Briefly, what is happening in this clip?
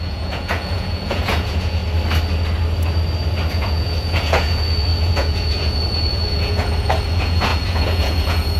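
Coaches of the departing Shah Latif Express rolling through the station yard's points and curves, heard from an open coach window: a steady high wheel squeal runs over frequent clacks of wheels over rail joints and points.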